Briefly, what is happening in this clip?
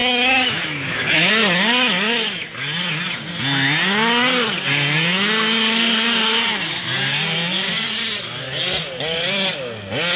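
Small two-stroke petrol engine of a 1/5-scale RC car, revving up and falling back over and over as it is driven round a dirt track.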